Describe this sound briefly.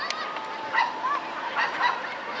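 Young footballers' voices calling out across the pitch: short, high-pitched shouts and calls, scattered throughout, with a few sharp knocks in between.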